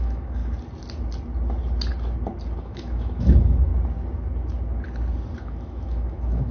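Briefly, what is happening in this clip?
Close-up chewing and mouth smacking of a mouthful of rice and mutton curry eaten by hand, over a steady low hum.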